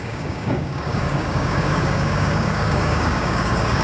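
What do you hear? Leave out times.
AEC RT double-decker bus's 9.6-litre diesel engine pulling away and running along the road, heard from the upper deck.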